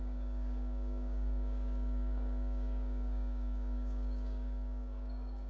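Loud, steady electrical mains hum in the audio feed: a deep drone at about 50 Hz with a steady higher buzz tone above it. It eases off slightly toward the end.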